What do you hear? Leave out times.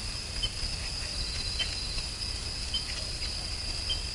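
Night insects trilling steadily and high-pitched.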